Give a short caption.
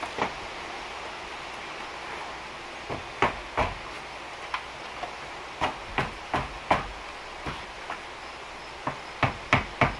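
Handheld cordless power tool run in two short bursts.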